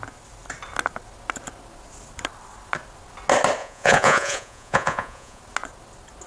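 A metal spoon clicking and scraping against a bowl while mixing raw seafood with a paste. There are scattered light clicks throughout, and a louder cluster of clicks and a short scrape about three to four seconds in.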